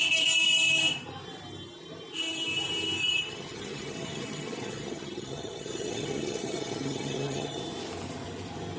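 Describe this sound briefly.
Vehicle horn honking from street traffic.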